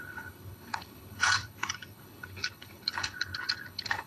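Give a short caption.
Irregular clicks and taps of a plastic toy engine being handled and unscrewed with a small screwdriver, with a few louder knocks among them as parts and small screws are set down on the tabletop.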